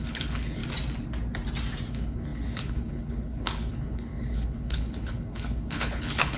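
Knife sawing slices off a smoked bologna chunk, in short irregular scraping strokes against the cutting board, with a sharper knock near the end.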